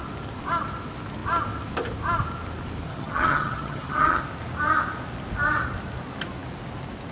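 A crow cawing, about eight short caws a little under a second apart, the later ones louder, over a steady patter of rain.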